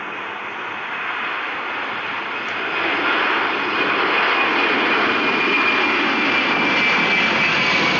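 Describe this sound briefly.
An airliner's engines passing close by.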